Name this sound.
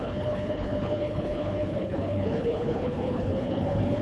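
metro train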